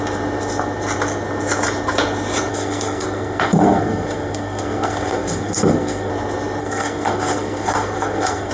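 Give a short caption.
Scissors snipping and gloved hands handling stiff carbon fibre prepreg cloth on a steel table: scattered snips, rustles and small clicks.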